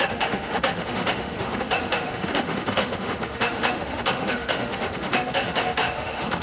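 A group of drummers playing a fast rhythm on large drums carried on straps, with sharp stick strokes several times a second.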